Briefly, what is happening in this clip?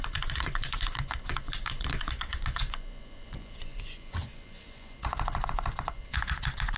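Fast typing on an NK65 Entry mechanical keyboard with lubed, filmed Turquoise Tealio linear switches under PBT Cherry-profile keycaps.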